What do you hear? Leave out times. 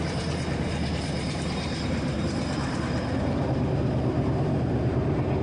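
A WDP3A ALCO diesel locomotive's engine running as the train moves away across a high viaduct.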